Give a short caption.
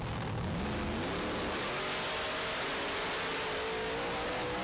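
Supercharged drag racing car engines revving hard and running at high revs, loud and unbroken.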